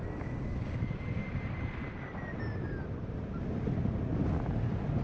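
Airflow rushing over the microphone in flight, with a hang-gliding variometer beeping rapidly over it, its pitch rising and then falling as the climb rate changes, stopping about three seconds in.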